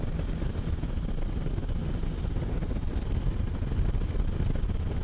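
Can-Am Spyder three-wheeled motorcycle cruising on the road: a steady engine drone mixed with wind rush over the camera microphone.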